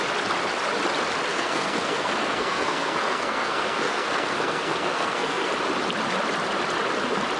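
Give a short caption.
Mountain stream rushing steadily over a shallow, stony riffle close by: an even, unbroken splashing rush of water.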